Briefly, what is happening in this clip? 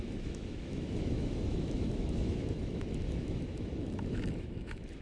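Wind buffeting the camera's microphone in paraglider flight: a loud, steady low rumble.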